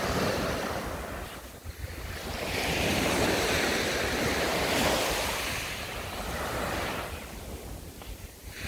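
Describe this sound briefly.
Small sea waves breaking and washing up a sandy beach.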